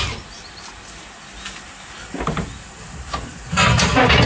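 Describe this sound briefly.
Fifth-wheel hitch in a pickup bed being worked by its release handle.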